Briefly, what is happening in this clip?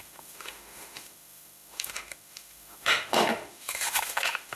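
Irregular small clicks, ticks and scrapes of hands and a screwdriver on an airsoft rifle's plastic and metal parts as the rear screw that holds the gearbox is driven in.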